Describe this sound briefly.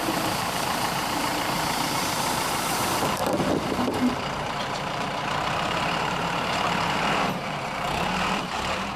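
Tractor engine running and revving up under load as it drags the heavy boiler on its timber skids across the concrete, with occasional sharp knocks and clunks.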